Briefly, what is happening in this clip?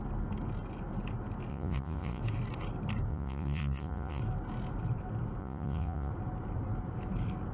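Road and engine noise inside a Chevrolet Equinox cruising at about 64 mph on a highway: a steady low rumble with scattered short ticks.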